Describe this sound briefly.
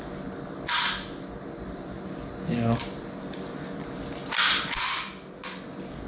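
Sharp metallic clicks from a Ruger 10/22's bolt and trigger being worked by hand, the rifle freshly fitted with a BX trigger: about a dozen separate clicks at irregular intervals, some in quick pairs.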